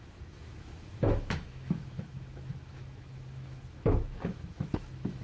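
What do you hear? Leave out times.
A few dull knocks and thumps.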